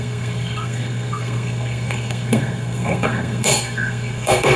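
Sharp metallic clicks of a snap ring being worked back on to hold the gear on a fuser unit: one click about three and a half seconds in, then a quick run of three near the end.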